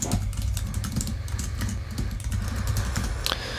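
Typing on a computer keyboard: a quick, continuous run of light key clicks.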